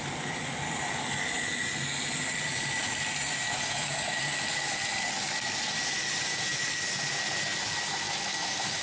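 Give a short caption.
Several Märklin H0 model trains running on vintage tinplate M-track.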